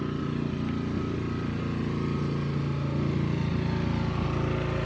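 Snowblower's small gasoline engine running steadily, left running to burn off the gas in it.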